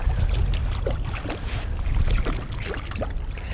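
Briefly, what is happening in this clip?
Water sloshing and lapping against a kayak hull, over a steady low rumble, with a few small scattered knocks.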